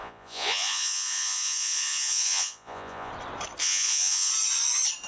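Milwaukee M12 FCOT 30,000 rpm cut-off tool spinning up and cutting into a white ceramic tile, in two passes of about two seconds and about a second and a half. The high whine rises as the motor gets up to speed at the start of each pass.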